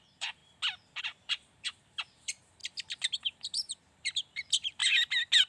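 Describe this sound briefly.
A young long-tailed shrike (cendet trotol) singing a rapid, scratchy 'ngriwik' chatter. It comes in long runs of quick, harsh notes broken by short pauses.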